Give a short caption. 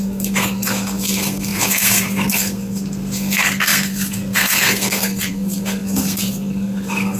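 An onion being peeled by hand: its dry, papery skin crackles and tears in many short, irregular bursts, with light knocks against a plastic cutting board. A steady low hum runs underneath.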